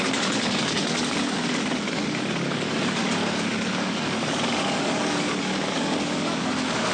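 Big motorcycle engines running steadily.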